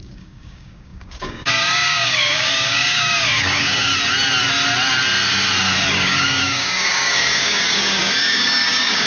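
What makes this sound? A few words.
saw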